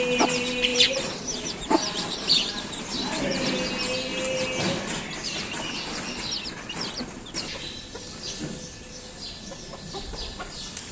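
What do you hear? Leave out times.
Chicks peeping in a stream of short, high cheeps.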